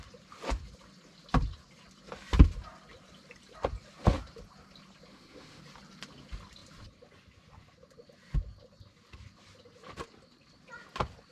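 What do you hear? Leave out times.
Heavy wooden knocks and thuds from a hollowed-out, fire-charred log being tipped and turned over on packed dirt.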